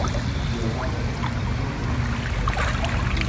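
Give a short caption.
Swimming-pool water lapping and trickling softly as the surface settles after a splash, over a low steady hum.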